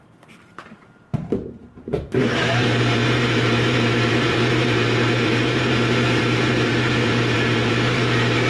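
A Nutribullet blender: a few clicks as the cup goes onto the base, then the motor runs steadily for about eight seconds with a constant low hum, blending a liquid protein shake, and stops near the end.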